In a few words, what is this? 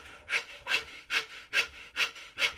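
rooster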